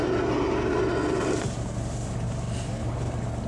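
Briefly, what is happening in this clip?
Boat engine idling with a steady low hum on open water.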